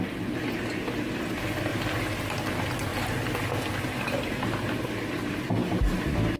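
Meat frying in hot oil in a pan: a steady sizzling hiss with scattered small pops and crackles, cutting off abruptly near the end.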